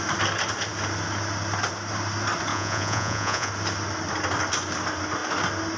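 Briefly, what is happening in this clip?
Komatsu PC200 hydraulic excavator's diesel engine running steadily as the machine works.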